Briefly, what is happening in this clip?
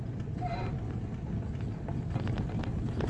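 Cabin noise of a Toyota FJ Cruiser driving a rough gravel forest road: a steady low rumble of engine and tyres, swelling louder a few times, with scattered knocks and rattles over bumps.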